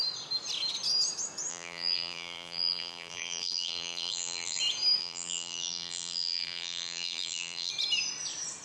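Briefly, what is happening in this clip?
Several songbirds singing over one another in a forest: a dense, overlapping chorus of whistles, trills and chirps.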